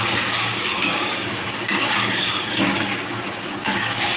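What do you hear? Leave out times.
Chicken pieces frying in oil in a kadai with a steady sizzle.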